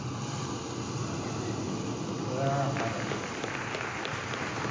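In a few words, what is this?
applause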